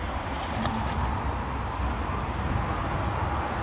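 Steady outdoor background noise with a low, uneven rumble underneath and a few faint clicks.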